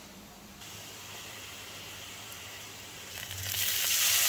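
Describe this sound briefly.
Hilsa fish steaks sizzling in hot oil in a frying pan.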